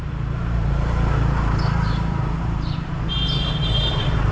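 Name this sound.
vehicle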